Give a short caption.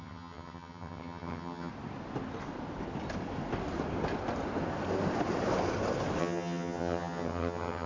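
Tram passing on street track.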